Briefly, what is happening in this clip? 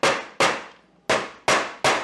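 Hammer driving 1/4"-20 steel T-nuts into drilled holes in a plywood disc.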